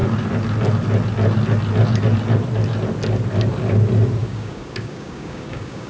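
Hand-cranked honey extractor spinning: a low steady hum that pulses with the turning, with light metallic ticks and rattles from the gear and basket. It dies away about five seconds in.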